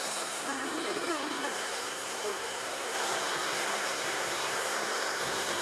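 An iDOO high-speed hair dryer with a brushless motor running steadily: a strong rush of air with a thin high-pitched whine over it. It grows a little louder about three seconds in.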